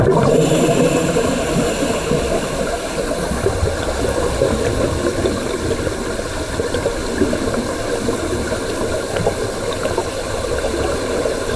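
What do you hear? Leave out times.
Underwater scuba exhaust bubbles.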